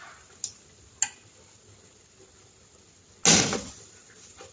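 Spatulas knocking against a frying pan as a pancake is turned: two light clicks early, then one loud knock about three and a half seconds in.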